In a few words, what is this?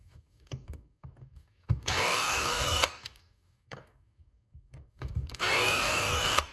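cordless drill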